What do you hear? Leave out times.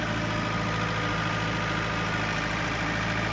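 Tractor engine running at a steady speed as the machine plows snow with a front blade, with a couple of faint knocks.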